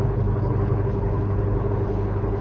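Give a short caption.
Steady low hum throughout.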